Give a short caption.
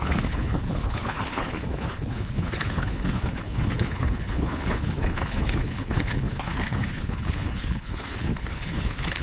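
Wind rushing over the camera microphone on a fast mountain-bike descent of a dirt forest trail, with tyres rumbling and the bike rattling over roots and stones.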